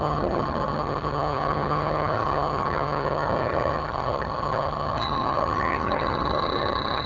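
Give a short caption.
DJI F450 quadcopter's four brushless motors and propellers running steadily in flight, heard up close from the camera it carries, with one held tone.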